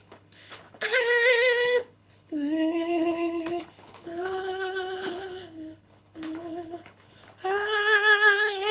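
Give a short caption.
A man singing without words in a high voice.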